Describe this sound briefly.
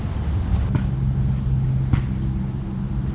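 Steady high buzzing of insects throughout.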